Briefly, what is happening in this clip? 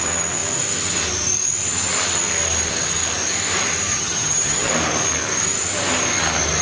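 Align T-Rex 500 electric RC helicopter flying aerobatics: a high-pitched motor and rotor whine over a whirring rotor noise. The pitch dips and recovers several times as the head speed changes through the manoeuvres.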